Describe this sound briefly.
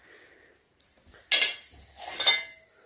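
Dishes and kitchen utensils clinking and knocking in a few separate clatters.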